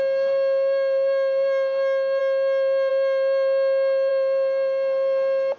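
A single long, loud air-horn blast held at one steady pitch, cutting off abruptly just before the end.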